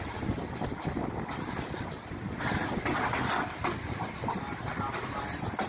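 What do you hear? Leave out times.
Passenger train running along the track, its wheels clattering over the rails with a steady rumble and irregular knocks and rattles, heard from a carriage window.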